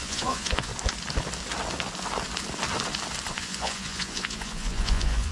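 Crunching and crackling of loose soil, dry leaves and twigs under feet and hands as a person scrambles up a steep dirt bank through brush, with many sharp snaps. A low rumble swells briefly near the end.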